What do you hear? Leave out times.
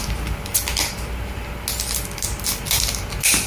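Foil trading-card booster packs crinkling as they are handled and cut open with scissors: scattered short snips and rustles, with a few longer crinkles.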